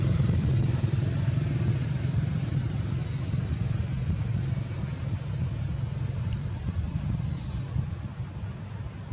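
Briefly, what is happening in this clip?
Low, steady engine rumble, like a motor vehicle running.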